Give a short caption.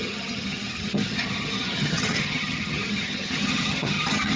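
Remote-controlled HEXBUG BattleBots toy robots driving and fighting in a plastic arena: a steady buzz of their small electric motors, broken by irregular plastic clicks and knocks as the robots ram each other and the arena walls.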